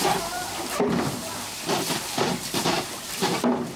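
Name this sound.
water wheel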